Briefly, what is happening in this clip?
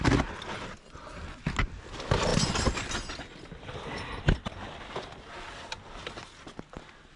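Climbing hardware on rock: irregular metallic clinks, knocks and scrapes of gear and crampon points.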